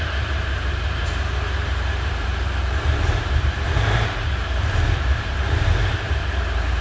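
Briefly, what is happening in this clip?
Maserati Levante 3.0 V6 diesel running with its stock active sound system.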